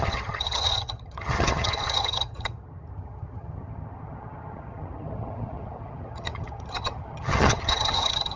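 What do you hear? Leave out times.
Recoil pull-starter of a BSA 50cc engine being pulled again and again, in three runs of about three quick pulls each. Every pull is a whirring ratchet rasp. The engine turns over without firing, fuel having only just reached the carburettor.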